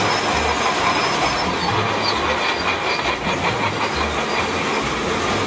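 Vintage grain combine harvester running while harvesting, its feeder house conveyor and threshing machinery making a loud, steady mechanical clatter.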